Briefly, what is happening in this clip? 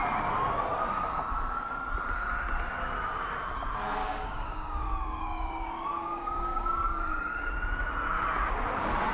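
Sirens of a fire engine and other responding emergency vehicles, several wailing at once in overlapping rising and falling sweeps, over a low rumble of road traffic.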